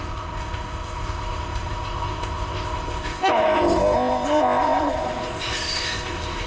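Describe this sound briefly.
Diesel locomotive's multi-chime air horn sounding over a steady engine rumble.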